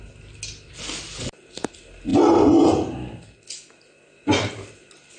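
Pit bull barking in alert at a sound from outside: two loud barks about two seconds in, then a shorter one near the end.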